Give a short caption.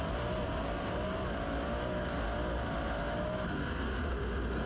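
A USAC 410 non-wing sprint car's 410-cubic-inch V8 running hard, heard from the cockpit. Its pitch wavers up and down through the laps.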